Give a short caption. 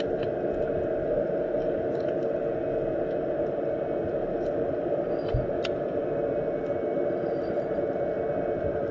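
Underwater ambience of shallow sea water.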